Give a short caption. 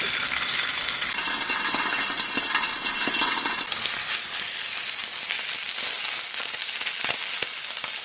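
Food frying in hot oil in a pan.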